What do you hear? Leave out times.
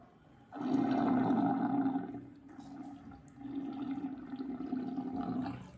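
Water in a bathroom sink gurgling down the drain in two loud stretches.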